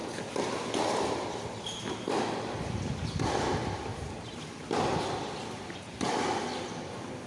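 Tennis rally on a hard court: six sharp pops of racket on ball and ball on court, a second or so apart, each echoing briefly under the covered court's roof.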